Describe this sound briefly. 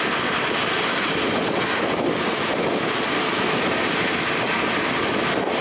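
Airbus A330 airliner's twin jet engines running at low taxi power as it taxis and turns: a steady, even rush of jet noise.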